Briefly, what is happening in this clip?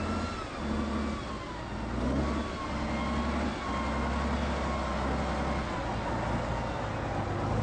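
Diesel engine of a Tatra off-road trial truck working hard under load, its pitch rising and falling with the throttle.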